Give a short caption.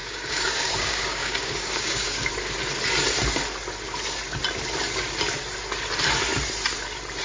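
Ground spinach being stirred into a hot, thick meat gravy in an aluminium pressure-cooker pot with a plastic slotted spatula: wet squelching and bubbling that swells with each stroke, with a few light clicks of the spatula against the pot.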